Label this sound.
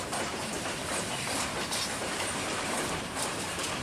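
freight train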